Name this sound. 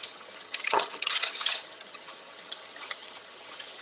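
food wrapper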